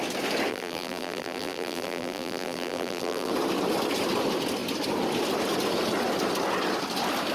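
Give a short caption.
Apple harvester's elevator conveyor running, dropping a stream of juice apples that tumble and thud onto a trailer heaped with apples, in a dense rattling clatter that swells and fades.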